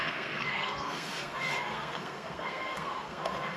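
Gulls calling faintly: short, flat-pitched calls repeated about twice a second.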